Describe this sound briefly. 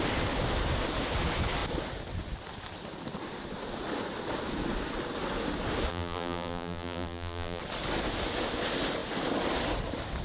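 Wind buffeting the microphone while skiing downhill, over the steady hiss of skis sliding on snow.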